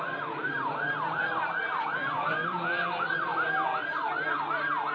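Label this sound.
siren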